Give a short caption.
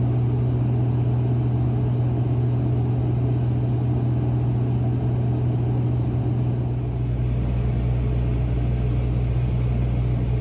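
Cabin drone of a De Havilland Canada Dash 8-Q200 turboprop heard from a seat beside the propeller: a loud, steady hum with a strong low propeller tone.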